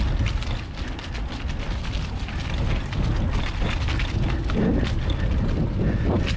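Wind buffeting the microphone of a handlebar-mounted GoPro HERO8 on a mountain bike being ridden over rough trail: a steady low rumble with frequent small rattles and knocks from the bike.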